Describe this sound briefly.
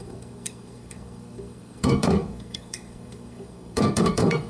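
Glass mason jar knocked against the rim of a plastic strainer to shake out the last kefir grains. A few faint clinks.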